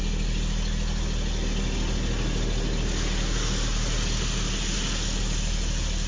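Passenger ferry's engine running steadily, heard on board as a low, even hum with a hiss over it.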